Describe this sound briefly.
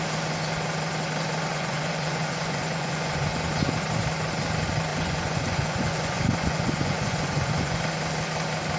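A steady mechanical hum, like an idling engine, runs throughout.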